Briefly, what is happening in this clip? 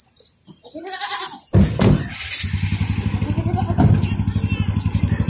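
A goat bleating a few times, with scattered sharp knocks like car doors shutting.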